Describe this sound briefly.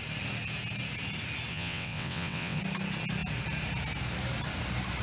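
An engine running steadily.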